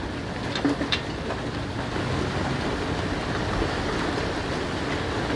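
Steady rain, an even hiss, with a few light clicks about half a second in.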